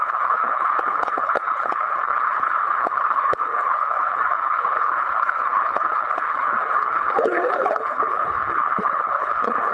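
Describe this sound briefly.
Steady rushing, gurgling water noise, with a few short wavering sounds rising out of it now and then.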